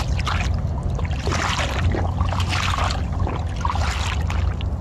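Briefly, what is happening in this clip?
Aigle rubber boots squelching and sloshing in wet mud and puddle water: many irregular sucking squishes and splashes as the feet shift and step, over a steady low hum.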